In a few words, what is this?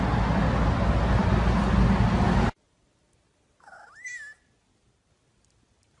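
cat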